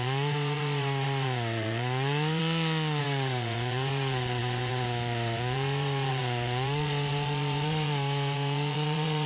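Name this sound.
chainsaw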